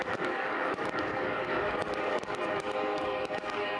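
Fireworks display: aerial shells bursting with many sharp cracks and pops, several a second, over a layer of steady held tones.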